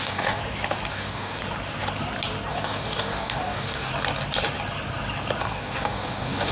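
A dog gnawing a Petstages Crunchcore chew bone, a rubber bone with a plastic bottle inside: scattered crunches and clicks of teeth on the plastic, over a steady low hum.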